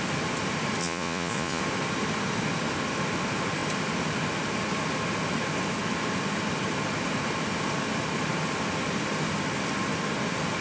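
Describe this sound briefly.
Steady hum of air conditioning and equipment fans in an Airbus A320 cockpit with the engines shut down, with a faint steady whine.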